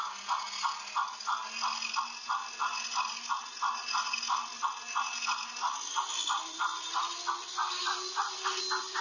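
Steam-locomotive chuffing from a DIY model-train sound box, about three chuffs a second, quickening near the end as the DC controller is turned up. Under it a steady electric motor whine steps up in pitch partway through.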